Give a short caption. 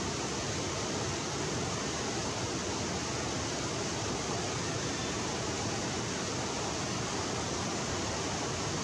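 Whitewater rapids of a fast mountain stream rushing over boulders: a loud, steady wash of water noise that does not change.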